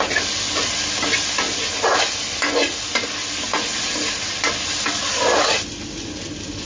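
Potatoes frying in hot oil in a large steel kadai, sizzling steadily while a steel ladle stirs them, scraping and clinking against the pan. The sizzling drops to a fainter hiss about three-quarters of the way through.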